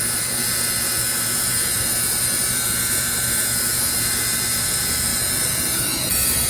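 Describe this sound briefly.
Tattoo machine buzzing steadily as its needle lines a tattoo into skin, with a steady high-pitched whine.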